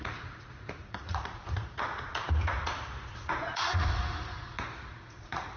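Table-tennis rally of smashes: the celluloid-type ball clicking sharply off the rackets and table in an irregular series, the loudest hit about four seconds in. Low thumps of the player's footwork land under some of the hits.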